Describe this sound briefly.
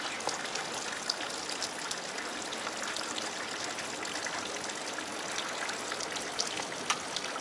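Water trickling and dripping steadily.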